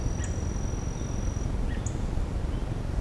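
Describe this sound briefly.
Outdoor summer morning ambience.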